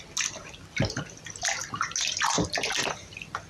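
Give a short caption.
Water splashing and trickling in a plastic baby bathtub as a hand washes a baby, with scattered small splashes and drips at irregular intervals.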